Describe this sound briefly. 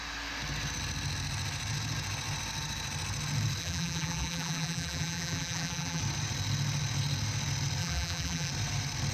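Handheld angle grinder running steadily and grinding a steel piece held in a vise, its note shifting a few times as the pressure on the disc changes.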